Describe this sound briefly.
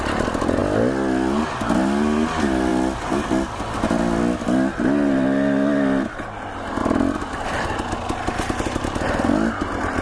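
Dirt bike engine under constant throttle changes, its pitch rising and falling again and again as the rider opens and closes the throttle, with brief moments off the gas.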